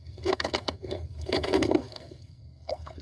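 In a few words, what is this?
plastic bottle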